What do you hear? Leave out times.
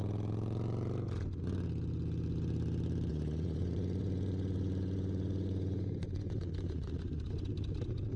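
Yamaha Road Star Warrior 1700's V-twin engine running through a Pacific Coast Star 2-into-1 Roadster exhaust with a Vortex race baffle, under way. The note climbs in pitch and falls back several times.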